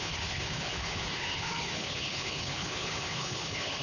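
Fish frying in hot oil in a pan, a steady sizzle. A faint, thin animal call rises and falls about one and a half seconds in.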